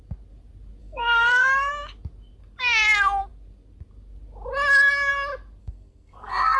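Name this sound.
cat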